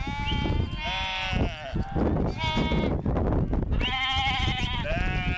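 A flock of sheep bleating: about five loud, quavering calls one after another, some overlapping.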